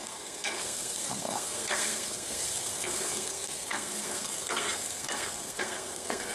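Diced vegetable hash and bacon sizzling in oil on a Blackstone flat-top steel griddle, with metal spatulas scraping and tapping on the griddle surface about ten times as the vegetables are tossed.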